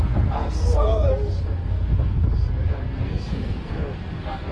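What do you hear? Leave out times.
Wind buffeting the microphone over the running engines of a sportfishing boat: a steady low rumble that swells now and then, with short bits of faint voices.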